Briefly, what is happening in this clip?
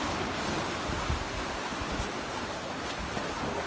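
Sea water washing against the rocks and into the sea-cave arches, a steady wash, with wind buffeting the microphone.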